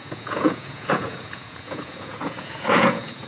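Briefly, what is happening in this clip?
Plastic beer crates loaded with glass bottles being lifted and set down: a string of irregular knocks and rattles.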